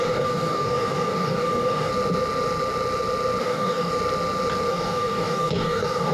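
Steady electrical hum and hiss of a small room, with faint handling sounds as a knot is tied in fishing line, and one sharp click near the end.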